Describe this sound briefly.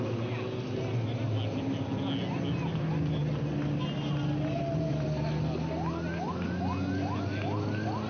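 Race cars' engines running as the cars drive down past in a line.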